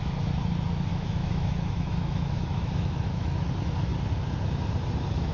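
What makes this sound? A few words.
diesel locomotive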